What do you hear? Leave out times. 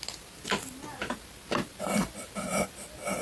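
Graphite pencil scratching on paper.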